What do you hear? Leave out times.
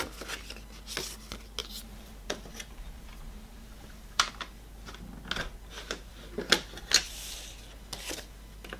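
Paper being handled: a folded poster insert and booklet pages rustling and crinkling as they are turned and unfolded, with scattered light taps and clicks.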